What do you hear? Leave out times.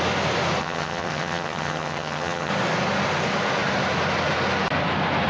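Heavy rain falling onto a flooded puddle: a loud, steady hiss of drops splashing on water.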